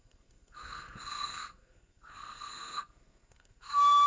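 Breath blown across the mouth of an empty brass rifle cartridge case, like a pan flute. Two short, airy blows with a faint whistle come first, then near the end a loud, clear steady whistle lasting about a second.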